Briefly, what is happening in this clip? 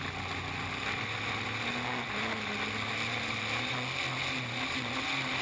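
V-drive flat-bottom race boat's engine running hard at speed, its pitch shifting several times, mixed with the rush of wind and water spray past the stern.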